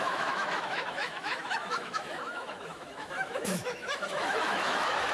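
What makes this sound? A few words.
audience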